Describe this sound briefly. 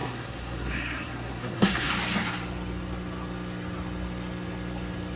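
Aquarium air pump humming steadily while the sponge filter bubbles.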